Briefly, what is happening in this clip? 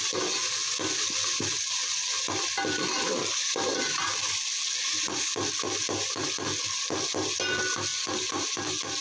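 Tomato-and-spice masala sizzling in hot oil in a metal pot while a steel spoon stirs it, with frequent clicks and scrapes of the spoon against the pot. This is the bhuna stage, where the masala is fried until the tomatoes soften and break down.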